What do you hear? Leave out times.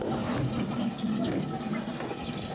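Top-loading pulsator washing machine draining its soak water: a steady rush of water running out, with a faint steady hum under it.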